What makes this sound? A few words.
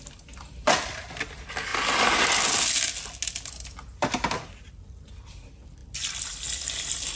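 pouring candy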